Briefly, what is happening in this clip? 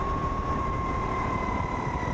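Onboard sound of a Sodikart go-kart's engine at speed, its note rising and falling with the revs as the kart runs through the corners.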